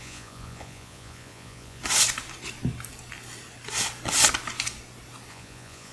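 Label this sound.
paper money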